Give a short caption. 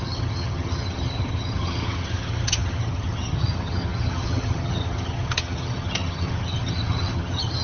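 Wind buffeting the microphone as a low, uneven rumble.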